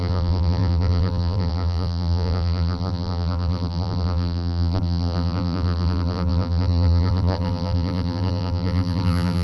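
Dog panting steadily while it chews on a log, with a few faint clicks from the chewing.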